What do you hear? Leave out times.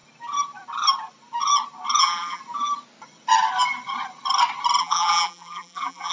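Cranes calling, a run of short, loud honking calls.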